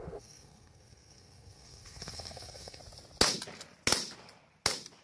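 Three shotgun shots in quick succession, the first about three seconds in, each a sharp crack with a short tail.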